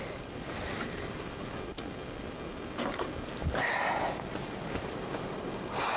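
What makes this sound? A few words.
sniff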